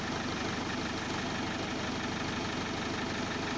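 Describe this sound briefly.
Diesel engine of a JCB backhoe loader idling steadily.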